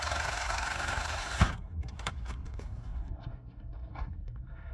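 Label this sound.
RC car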